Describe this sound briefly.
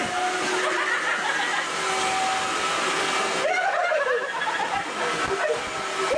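Shop vac running steadily with an even motor whine, sucking the air out of a trash bag that a man is sitting in. Voices and laughter come in over it.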